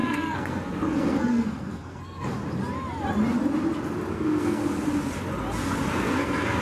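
Swinging ship fairground ride in motion, its mechanical rumble rising and falling in pitch with each swing of the gondola, about every three and a half seconds, with people's voices mixed in.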